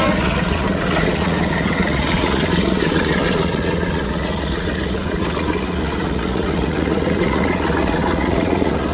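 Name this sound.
train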